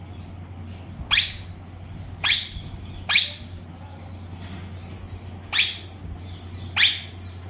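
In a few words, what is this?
parakeet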